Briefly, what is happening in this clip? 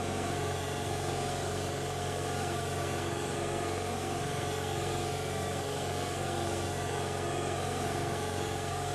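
A steady motor hum with a faint hiss behind it.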